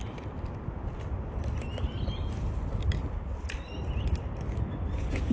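Cockatoos and brush-turkeys feeding at seed buckets: scattered clicks and taps of beaks pecking seed against plastic, with a few short high chirps in the first half over a steady low rumble.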